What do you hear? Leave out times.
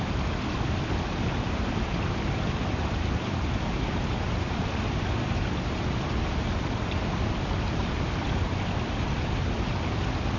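Steady rush of running water, unbroken and even in level.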